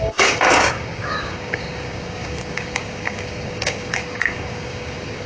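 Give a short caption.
Raw eggs being cracked by hand: sharp taps and cracks of eggshell, several times.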